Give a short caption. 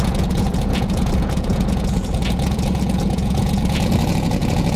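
Turbocharged LS V8 in a Pontiac Trans Am WS6 running while the car is driven on the road.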